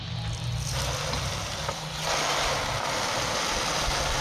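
Hose spray nozzle running water over stainless steel rigging fittings in a plastic tray, rinsing off a stainless steel cleaner. The spray starts about half a second in and gets louder a little after two seconds. A low steady hum runs underneath.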